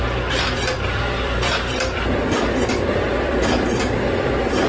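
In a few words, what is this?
dishes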